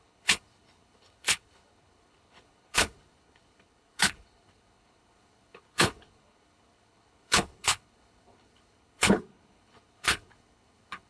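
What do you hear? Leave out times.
Sharp metal-on-metal knocks, some two dozen at irregular intervals and often in quick pairs, as a screwdriver is driven against the rusted steel outer casing of a small transformer to knock the casing off.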